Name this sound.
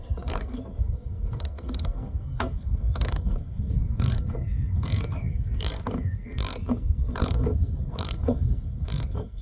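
ratchet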